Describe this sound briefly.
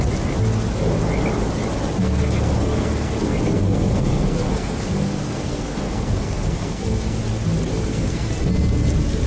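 Frogs croaking.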